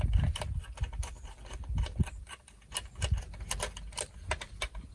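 Screwdriver work on a wooden rifle stock: soft low knocks of handling, then a run of small sharp clicks, roughly three a second, from about halfway in as the trigger-guard screw is turned.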